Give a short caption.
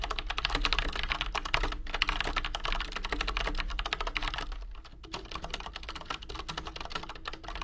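Fast continuous typing on a G.Skill KM570 mechanical keyboard with Cherry MX Brown switches, the keycaps bottoming out with a harsh plastic-on-plastic clatter.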